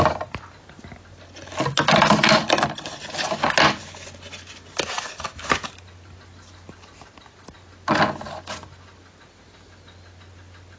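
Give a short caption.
Blu-ray collection packaging being unwrapped and handled: plastic wrap tearing and crinkling, with sharp clicks and taps, in irregular bursts.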